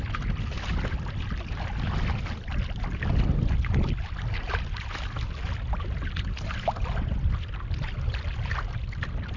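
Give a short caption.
Wind rumbling on the microphone, with water slapping and splashing irregularly against a kayak's hull on choppy water.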